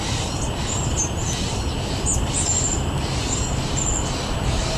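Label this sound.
songbird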